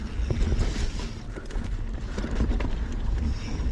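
Mountain bike ridden fast over a dirt and rock trail: steady tyre noise and rattling with scattered knocks from the bike, over a low rumble of wind on the microphone.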